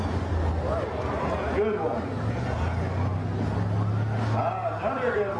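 Demolition derby car engines running with a steady low drone, their pitch rising and falling as the cars rev and maneuver. Voices are heard over them.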